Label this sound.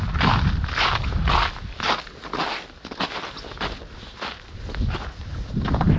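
footsteps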